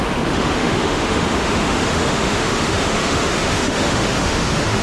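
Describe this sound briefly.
Steady rush of water from a mountain stream and falls, with no distinct events.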